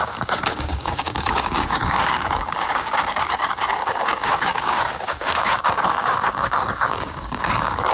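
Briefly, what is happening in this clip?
Fast, close-up ASMR hand sounds: fingers rubbing and scratching right at the microphone, mixed with unintelligible whispered mouth sounds.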